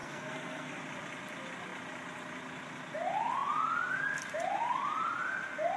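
Fire truck's engine running steadily, then about three seconds in its siren starts: three rising whoops, each climbing in pitch and then cutting off, about a second and a half apart.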